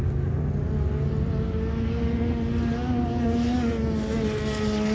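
Sand rail's engine running at high revs, holding a nearly steady pitch with a slight waver.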